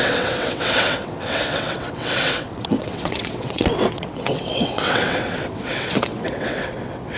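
A mirror carp thrashing as it is lifted in an angler's hands, with a sharp slap about three and a half seconds in and a few lighter taps, over soft close breathing and rustling.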